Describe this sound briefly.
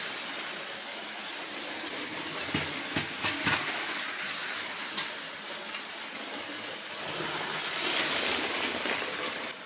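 A motorised LEGO train rolls over plastic track, its wheels clicking over the rail joints. The sound swells and fades as the train passes several times.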